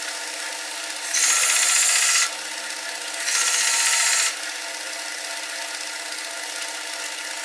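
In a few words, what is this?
belt sander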